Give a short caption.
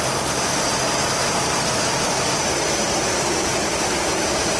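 Steady rush of airflow and engine noise inside the cockpit of an Embraer business jet in flight, with a few faint steady tones in it. The noise changes slightly in character a few times.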